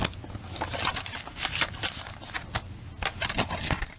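A paper booklet being handled by hand: a run of irregular clicks, taps and rustles.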